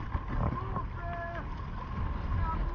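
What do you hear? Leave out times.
Horses wading chest-deep through shallow sea water, a steady rush and splash of water churned by their legs, with wind buffeting the microphone.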